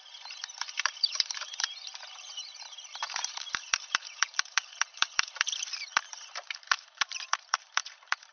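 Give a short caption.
Fast, high-pitched clatter of plastic water bottles being flipped and landing.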